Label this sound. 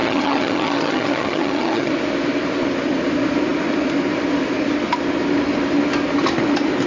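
hum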